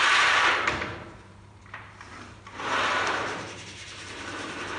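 Wooden batten sliding and rubbing against a chalkboard as it is moved into place: a loud scrape at the start, another about three seconds in, and a fainter one near the end.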